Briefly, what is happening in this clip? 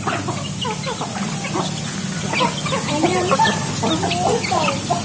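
Chickens clucking.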